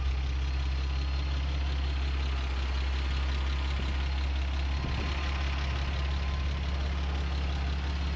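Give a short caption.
1964 GMC pickup's 305 cubic-inch V6 idling steadily, sounding healthy.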